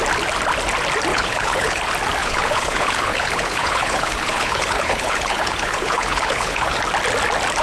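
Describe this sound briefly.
Small, shallow mountain creek running and trickling over rocks, a steady rush of water.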